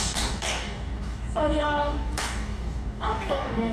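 Four sharp claps or stomps, three quickly in the first second and one more about two and a half seconds in, with two short shouted voice calls between them.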